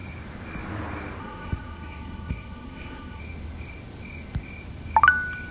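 Crickets chirping steadily, about two chirps a second, over a low hum, with a few faint ticks. About four and a half seconds in comes a short bright chime, the phone's match notification.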